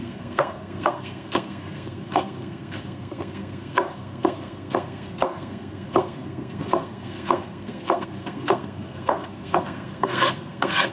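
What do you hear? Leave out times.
Kitchen knife dicing bell pepper on a plastic cutting board.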